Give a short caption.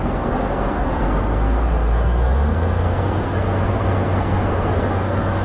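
Caterpillar motor grader's diesel engine running steadily under work.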